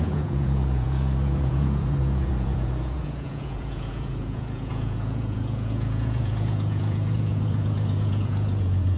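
1948 Dodge Power Wagon's flathead straight-six running just after a cold start. The idle is steady, shifting in speed about three and a half seconds in.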